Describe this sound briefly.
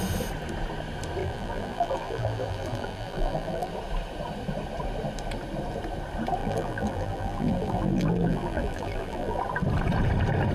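Scuba diver breathing on a regulator underwater.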